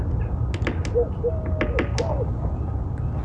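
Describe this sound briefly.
Red-breasted nuthatch pecking at a hole in plywood, giving sharp taps in short clusters.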